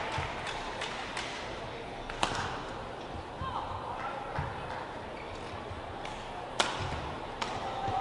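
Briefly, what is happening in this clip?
Badminton match sound in an indoor arena.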